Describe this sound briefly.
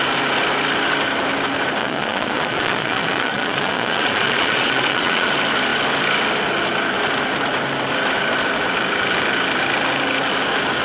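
Motorcycle engine running steadily at cruising speed, with a continuous rush of road and wind noise.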